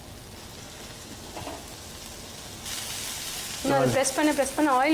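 Marinated fish fillets sizzling in oil on a ridged grill pan, the sizzle getting brighter about three seconds in. About four seconds in, loud wavering squeals start over it.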